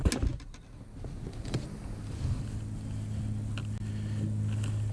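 Steady low hum of a bass boat's motor, swelling about a second in and then holding even, with wind on the microphone. A few sharp handling clicks come at the start.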